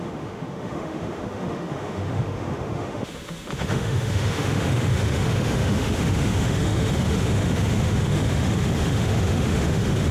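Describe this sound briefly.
Water gushing through opened lock paddles into a canal lock chamber as the lock fills: a steady rushing of churning water.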